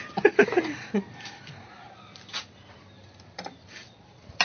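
A brief voice at the start, then a few scattered sharp clicks and knocks, the loudest near the end.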